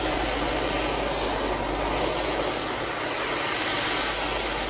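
An engine running steadily at high power: a loud, even rushing noise with no bangs or breaks.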